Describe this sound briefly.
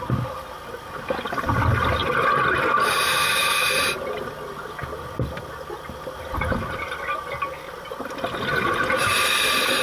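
Scuba diver breathing through a regulator underwater.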